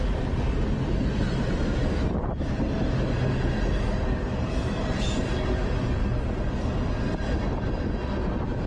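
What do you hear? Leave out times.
CSX freight train's container flatcars rolling past close by: steady noise of steel wheels on the rails.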